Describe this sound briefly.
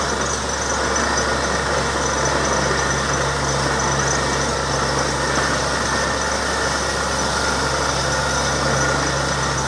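Borewell drilling rig running steadily, with compressed air blowing water and rock slurry out of the bore around the drill pipe as a constant hiss over the machinery.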